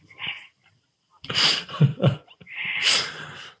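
A man laughing in several short, breathy bursts, the longest about three seconds in.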